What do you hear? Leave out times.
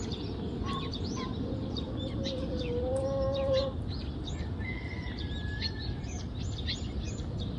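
Eurasian tree sparrows chirping continuously in quick short notes over a low outdoor hum.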